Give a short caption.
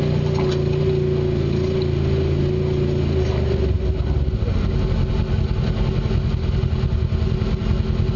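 Side-by-side UTV engine running as the vehicle crawls over a rocky trail.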